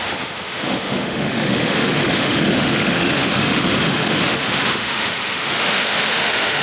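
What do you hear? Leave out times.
Storm wind gusting through trees with heavy rain, wind buffeting the microphone.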